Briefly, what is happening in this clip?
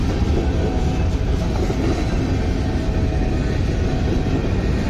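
CSX freight train rolling past: a steady, loud rumble of wheels and cars on the rails, with some clickety-clack.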